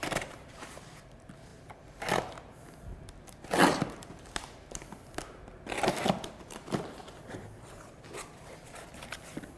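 Small cardboard box being opened by hand: packing tape torn in several short rips, the loudest about three and a half seconds in, with cardboard flaps rustling.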